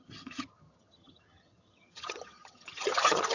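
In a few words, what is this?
water splashing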